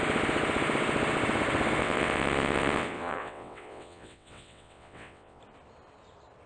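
A .45 ACP Thompson submachine gun (Tommy gun) with a drum magazine firing one long full-auto burst of about three seconds, which cuts off and leaves a short echo.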